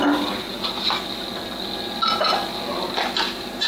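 Metal utensils clinking against cookware: about eight sharp, short clinks and taps at uneven intervals, a few with a brief ring.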